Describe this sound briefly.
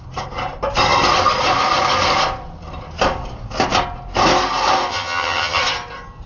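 Power drill driving a hole saw through a steel truck bumper, the teeth grinding into the metal.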